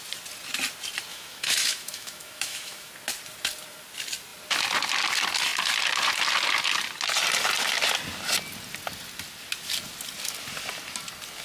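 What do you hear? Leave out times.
Wood fire crackling and popping in a stone fireplace. Three louder spells of rustling and crumpling come from logs and dry fuel being handled.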